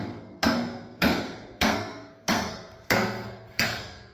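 Hammer striking a steel drum in a steady rhythm, about eight blows a little over half a second apart, each one ringing and fading before the next.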